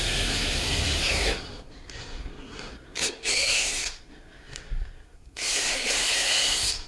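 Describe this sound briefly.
Cordless drill boring through a thick, nylon-reinforced rubber sheet.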